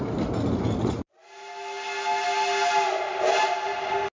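Steam locomotive whistle sounding one steady chord of several tones over hissing steam, fading in and then cutting off suddenly. Before it, about a second of noise from a tram running past.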